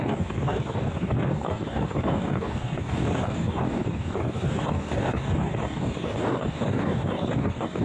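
Wind buffeting the microphone of a moving vehicle, a loud fluttering rush over the vehicle's running noise.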